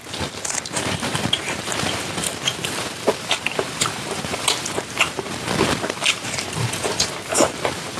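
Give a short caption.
Close-miked eating of fried chicken drumsticks: crunchy bites into the fried crust and chewing, many short sharp crunches scattered throughout.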